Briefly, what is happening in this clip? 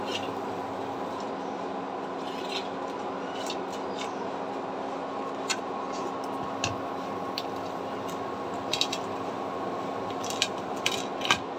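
Milk tea simmering in a pot on a turned-down stove.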